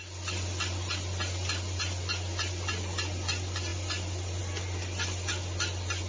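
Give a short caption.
Rice vermicelli stir-frying in a large wok: a steady sizzle and hiss over a low hum.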